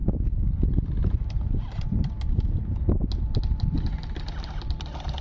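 Wind rumbling on the microphone, with many sharp clicks and taps scattered through it.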